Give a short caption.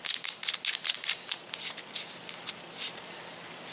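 An NC Star 1x30 red dot sight being handled: a run of sharp, irregular clicks and scrapes as fingers work its knurled knobs, caps and metal body.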